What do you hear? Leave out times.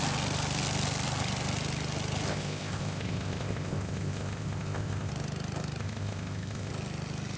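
Cub Cadet wheeled string trimmer's small petrol engine running steadily as it cuts through tall weeds and grass.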